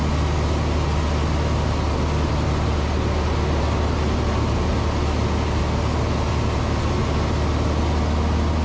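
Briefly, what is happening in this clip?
Cessna 162 Skycatcher's four-cylinder Continental O-200 engine and propeller running steadily in flight, heard inside the small cockpit as a constant drone.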